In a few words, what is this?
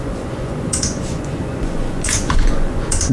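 computer mouse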